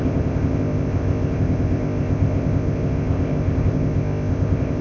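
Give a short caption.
Steady cabin noise of a Bombardier CRJ-900 regional jet climbing out after takeoff, from its two rear-mounted GE CF34 turbofans, heard inside the cabin, with a steady low hum underneath.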